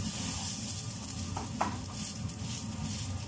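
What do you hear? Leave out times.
A wooden spatula stirs rice in a large granite-coated pot over a gas flame, with a steady sizzle.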